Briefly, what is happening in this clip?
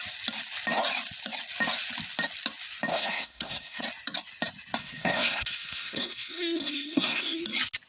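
Metal spatula stirring and scraping in a steel wok, with many quick strokes, while food sizzles in hot oil.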